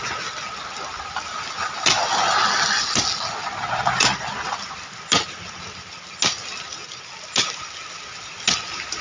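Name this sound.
hoe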